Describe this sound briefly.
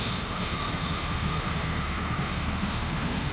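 Tractor-mounted orchard contour-pruning saws, a hydraulically driven vertical saw bar, running through the tree row over the steady hum of the tractor engine, with a whine that drifts slowly in pitch.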